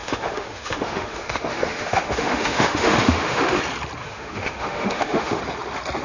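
A black retriever bounding and splashing through knee-deep flooded-timber water on a retrieve, with churning, irregular sloshing that is loudest about halfway through.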